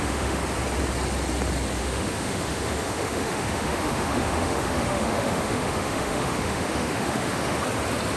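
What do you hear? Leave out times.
Creek water rushing over rocks in a shallow riffle, a steady rushing noise.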